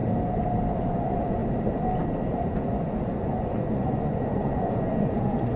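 Interior running noise of an N700S Shinkansen, heard from inside the passenger cabin: a steady low rumble of the wheels on the rails with a faint high steady whine, as the train nears a station.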